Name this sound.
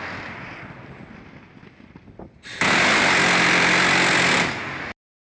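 rotary cannon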